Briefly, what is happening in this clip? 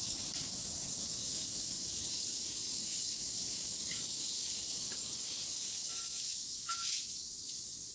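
Sliced shallots and curry leaves sizzling and frying in hot oil in a wide aluminium pan, stirred with a wooden spatula that clicks against the pan a few times.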